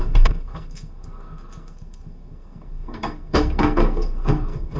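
Clicks, scrapes and light rattles of a screwdriver driving screws back into the side panel of a hi-fi unit's case: a few sharp clicks near the start, a quieter spell, then a busier run of clicking over the last two seconds.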